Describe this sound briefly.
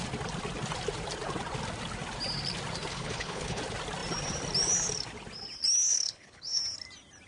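Steady rushing of a waterfall.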